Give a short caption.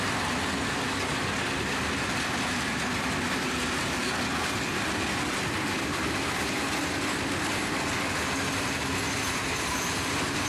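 Open-top freight wagons of a long train rolling past close by: a steady noise of wheels running on the rails.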